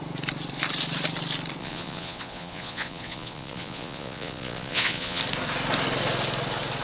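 Dry fallen leaves rustling and crackling in scattered clicks as macaques walk over leaf litter, with one sharper crackle about five seconds in. A faint low engine-like hum runs through the first two seconds.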